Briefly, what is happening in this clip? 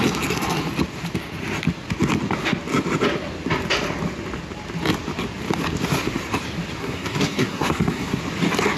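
Cardboard shipping box being opened: irregular scraping, tearing and crackling of cardboard and packing tape.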